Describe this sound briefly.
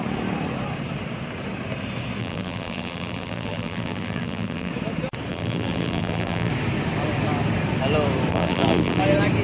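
Diesel engine of a Hino R260 tour bus running as the bus turns in and manoeuvres, a steady low rumble, with road traffic and voices around it.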